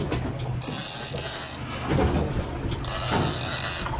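Overhead fishing reel whirring in two bursts of about a second each, with a hooked fish on the line putting load on it.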